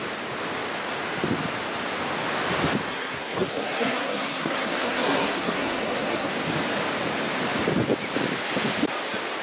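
Strong offshore Santa Ana wind buffeting the microphone in irregular low gusts, over the steady rush of shorebreak waves breaking on the beach.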